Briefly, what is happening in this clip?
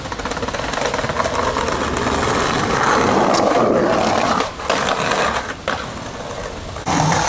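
Skateboard wheels rolling over paving stones, with several sharp clacks of the board.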